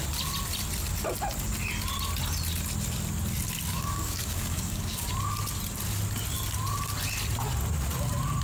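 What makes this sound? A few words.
bird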